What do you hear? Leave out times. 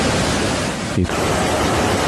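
Fast-flowing floodwater rushing through a street, a dense steady rush of water.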